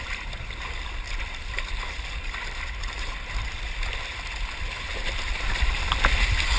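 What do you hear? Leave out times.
Water rushing and splashing around a 6'8" Liddle M3P hull surfboard as it planes along a small wave, heard close up from the board, with a steady low rumble of water and wind on the microphone.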